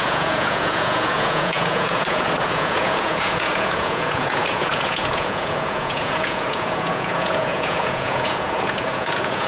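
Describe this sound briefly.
Scattered clinks and knocks of a metal ladle and utensils against a large aluminium stock pot, over a steady kitchen hum.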